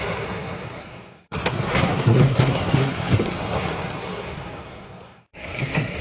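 Backhoe loader's diesel engine running during a house demolition, with people's voices over it and a few knocks about two seconds in. The sound breaks off abruptly twice.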